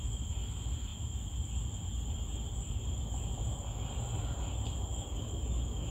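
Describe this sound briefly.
Night insects trilling without a break at two high, steady pitches, over a low rumble.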